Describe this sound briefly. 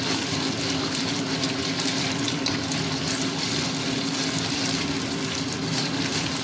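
Eggs frying and sizzling in hot oil in a wok as they are stirred, over a steady low hum.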